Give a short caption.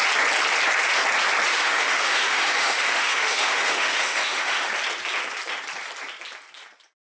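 Audience applauding: dense clapping that starts abruptly, holds steady.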